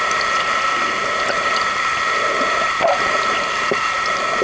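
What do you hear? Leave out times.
Underwater sound: a steady high-pitched hum with scattered clicks and short gurgling bursts.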